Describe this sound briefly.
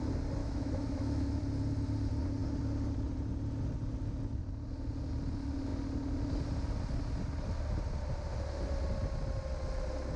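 BMW R1150GS's air/oil-cooled flat-twin boxer engine pulling the bike along over a steady rush of wind.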